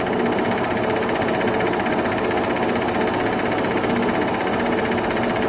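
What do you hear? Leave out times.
Cine film projector running steadily, its motor and film mechanism making a constant mechanical whirr with a steady hum in it.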